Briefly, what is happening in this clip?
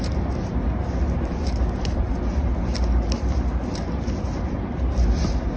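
Knitting needles clicking lightly and irregularly, with soft yarn rustle, as plain (knit) stitches are worked, over a low steady hum.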